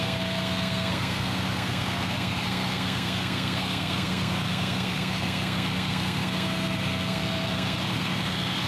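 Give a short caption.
A small motor running steadily with a low hum.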